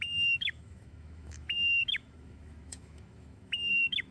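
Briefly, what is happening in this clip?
A red-headed tailorbird (prenjak kepala merah) calling over and over.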